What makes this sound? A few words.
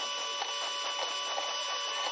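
machine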